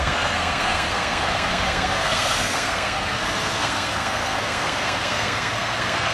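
Freeway traffic passing steadily, a continuous rush of tyres and engines, with one vehicle swelling louder about two and a half seconds in.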